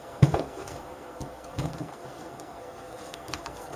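Handling knocks from a metal-framed LCD panel being picked up and turned over on a workbench: a firm knock about half a second in, another near two seconds, then lighter taps. A faint steady hum lies underneath.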